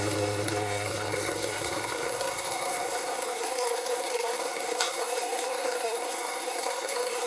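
Electric drive motor of a homemade milling setup running with a steady whine as the part in the vise is worked under the end mill, with one sharp click about four and a half seconds in.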